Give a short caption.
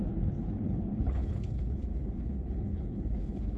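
Cabin noise of a British Airways Airbus A320 landing, heard by the wing: steady engine and air noise with a faint hum.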